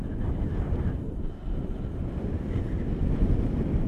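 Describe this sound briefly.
Wind buffeting the microphone of a camera carried on a paraglider in flight.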